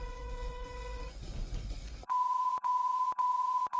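Low car-cabin rumble with a car horn sounding for about a second and a half at the start. About two seconds in, a loud steady beep tone replaces every other sound, broken by short gaps about twice a second: an edited-in censor bleep.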